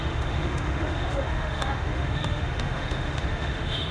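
Fingers flicking the crisp batter shell of a Vietnamese fried banana (chuối chiên) several times, a few light, dry clicks that show how crunchy the crust is, over steady street traffic noise.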